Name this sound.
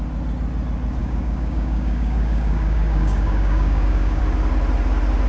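car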